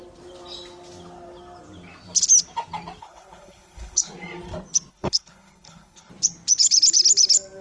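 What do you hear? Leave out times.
Sogon songbird singing.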